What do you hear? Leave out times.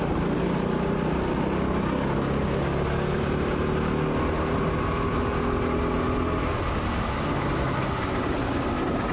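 Onboard sound of a 200cc Honda GX200-type single-cylinder four-stroke kart engine running continuously at racing speed.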